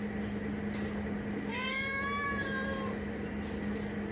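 A cat meows once, a single long meow about two seconds in, rising in pitch at the start, over a steady low hum.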